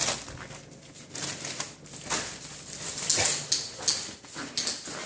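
Siberian husky puppy playing with a mylar foil balloon: a run of short, irregular rustling and scuffling bursts, with small puppy noises among them.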